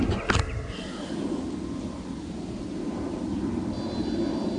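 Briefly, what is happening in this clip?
Handling noise from hands working a bait bucket and tackle close to the camera.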